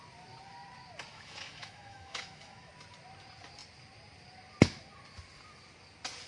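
A handful of sharp knocks and cracks at irregular intervals, one much louder about four and a half seconds in, over faint bird calls.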